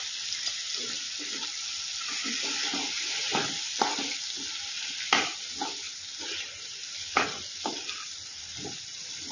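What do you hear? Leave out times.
Sliced vegetable pieces sizzling in hot oil in a kadhai while a steel spatula stirs them, with irregular scrapes and taps of the spatula against the pan.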